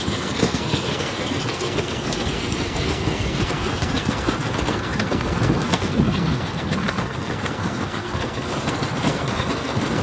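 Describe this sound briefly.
Children's electric ride-on motorbike rolling over paving stones, its plastic wheels rumbling and rattling steadily.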